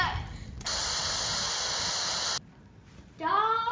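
A steady, even hiss lasting a little under two seconds, starting and stopping abruptly. Shouting fades out at the start, and a child's singing voice begins near the end.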